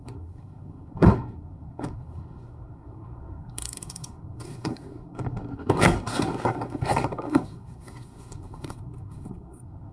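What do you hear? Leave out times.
Unboxing a Nendoroid figure by hand.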